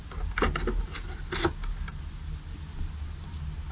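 A few faint clicks and rustles of a plastic VHS case being handled, mostly in the first two seconds, over near-silent room tone.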